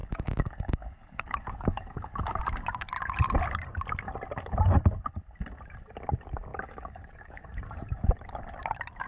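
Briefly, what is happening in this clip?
Water gurgling and sloshing around a camera held underwater as a diver swims, with irregular splashes and bubbling.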